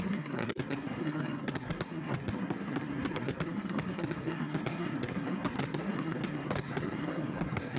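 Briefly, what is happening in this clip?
Aerial fireworks display: a rapid, unbroken barrage of shell bursts and crackling over a continuous rumble.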